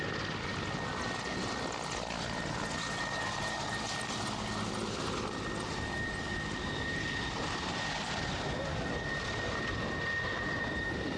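Mil Mi-24 Hind helicopter in flight: its rotor and twin turboshaft engines make a loud, dense, steady noise, with a high turbine whine held on one pitch.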